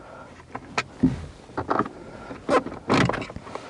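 A scattering of short plastic clicks and knocks as the dash-top clock display unit of a 2010 Ford Fiesta is worked loose and lifted out of its housing by hand. The loudest knock comes about three seconds in.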